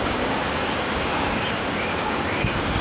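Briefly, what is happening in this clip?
Steady high-pitched insect buzz over outdoor ambience.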